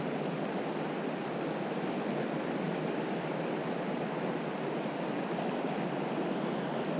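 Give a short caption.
Whitewater rapids of a mountain river rushing steadily.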